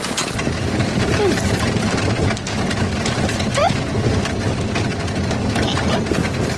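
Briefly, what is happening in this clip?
Wooden cart rolling.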